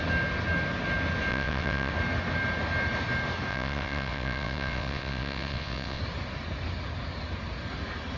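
Rumble of a passed loaded coal freight train slowly fading into the distance, with a steady high whine that dies away about halfway through.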